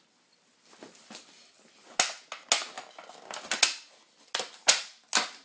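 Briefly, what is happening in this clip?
Clear plastic clamshell sushi container being pried open.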